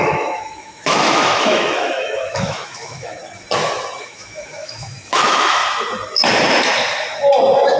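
Badminton rackets striking a shuttlecock in a fast rally: five sharp hits spaced one to three seconds apart, each ringing briefly in the hall.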